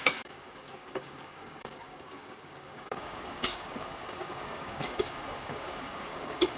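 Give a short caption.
Marinated duck slices sizzling in an enamelled skillet as they are stir-fried, with scattered sharp clicks of metal tongs and scissors against the pan.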